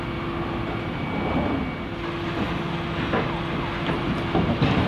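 Refuse collection lorry running, with a steady hum from its engine and hydraulics that drops away about halfway through. Several metallic clanks and knocks come over it, the loudest near the end.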